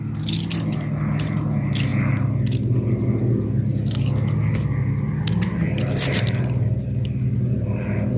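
Clinks and scrapes of a stack of twelve-sided cupronickel Australian 50-cent coins being handled, with a cluster of sharp clicks near the start and more about five and a half seconds in. Under them runs a steady, faintly wavering low engine drone.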